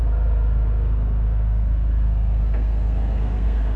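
Boat engine running steadily: a loud, even, low drone.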